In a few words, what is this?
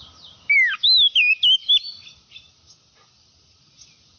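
magpie-robin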